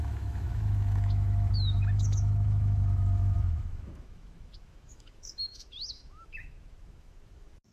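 Birds chirping in short, gliding calls over a vehicle's steady low engine hum, which fades out about three and a half seconds in.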